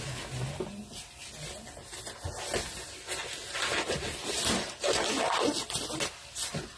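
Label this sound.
gloves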